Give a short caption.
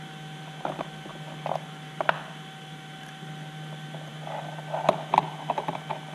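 Hands fitting a brushless motor to its mount with small screws and a hex driver.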